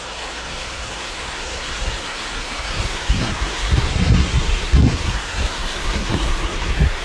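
Wind rustling through tall trees, a steady hiss, with gusts rumbling on the microphone from about halfway through.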